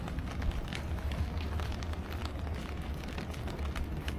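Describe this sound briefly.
Outdoor street ambience recorded on foot.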